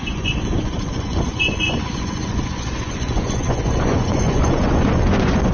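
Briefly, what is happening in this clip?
Road traffic noise heard from a moving vehicle: engines and a dense low rumble.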